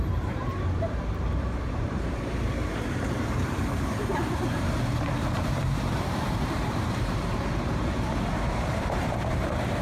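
Road traffic at a street intersection: cars driving past with a steady low rumble of engines and tyres.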